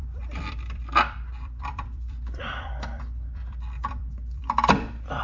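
Hand fumbling behind an engine's intake manifold to pull a vacuum line or cap off a port: irregular rustling and scraping, with a sharp click about half a second in and another near the end, over a steady low hum.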